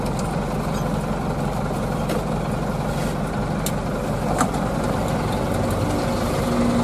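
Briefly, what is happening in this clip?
Diesel minibus engine idling steadily, heard from inside the cab, with a few light clicks.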